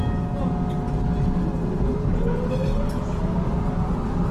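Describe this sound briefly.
HTM GTL8 tram running, heard from inside.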